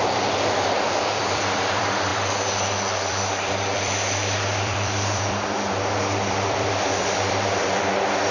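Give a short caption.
Four Rolls-Royce AE 2100 turboprop engines with six-bladed propellers on a C-130J-30 Super Hercules running close by, with a steady propeller drone.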